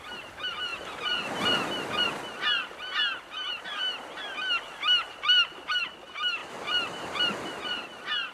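A flock of birds honking, many short calls overlapping at several a second, over a faint hiss.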